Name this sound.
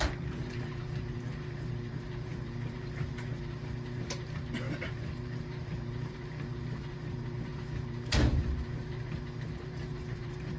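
washing machine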